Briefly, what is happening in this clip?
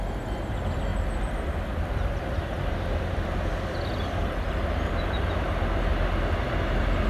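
Freight train hauled by two BLS Cargo electric locomotives approaching on the line, its rumble growing steadily louder.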